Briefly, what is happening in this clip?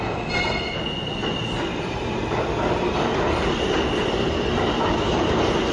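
Alstom R160A subway train pulling out of an underground station and running past close by. High whining tones from its propulsion come as it starts off.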